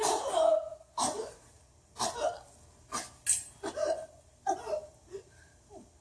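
An actor's short grunts and gasps of exertion in a stage fight, a string of separate strained vocal sounds about once a second, the first the loudest.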